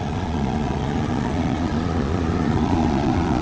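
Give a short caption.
Massey Ferguson combine harvester's engine running as the machine drives toward the listener, growing steadily louder as it approaches.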